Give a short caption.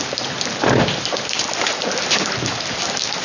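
Steady rain falling, with a few sudden knocks.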